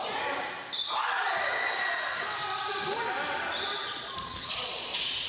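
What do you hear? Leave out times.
Live sound of an indoor basketball game: the ball bouncing on the court and players' voices, echoing in a large gym.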